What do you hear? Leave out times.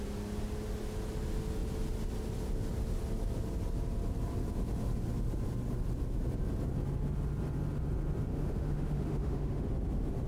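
Outboard motor of an aluminium fishing boat running at speed.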